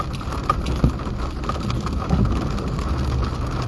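Rain falling on a pickup truck, heard from inside the cab, over the low, steady hum of the truck's engine and tyres on a wet road. A single sharp click about a second in.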